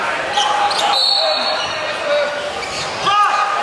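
Voices of onlookers talking and calling out in a large, echoing gymnasium during a wrestling bout, with a few sharp thumps.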